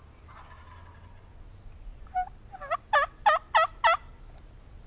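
Turkey calling: a quick series of about seven loud notes, roughly three a second, growing louder over two seconds, starting a little past the middle.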